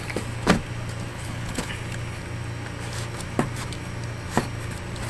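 Cardboard box packaging being handled: a few sharp knocks and taps, the loudest about half a second in, over a steady low hum.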